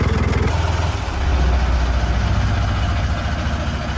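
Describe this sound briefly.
A boat's inboard engine running steadily at idle, driving a stern drive, with cooling water spraying out beside the drive into the water.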